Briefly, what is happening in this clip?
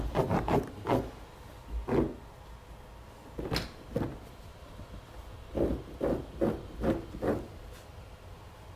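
A puppy's paws scratching and scuffing at a rug, as dogs do when digging to make a bed. The scratching comes in several quick bursts of a few strokes each, with short pauses between them.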